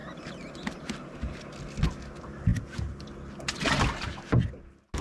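Scattered knocks, clicks and rustles of a landed fish being handled in a landing net on a boat deck, with a louder burst of rustling about three and a half seconds in.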